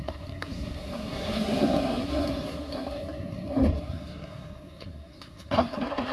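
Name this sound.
rocks and soil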